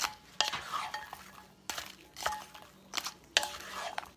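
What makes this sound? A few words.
stirring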